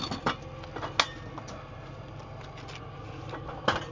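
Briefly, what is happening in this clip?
A truck engine idling steadily under scattered metallic clanks and knocks from tow dolly gear being handled.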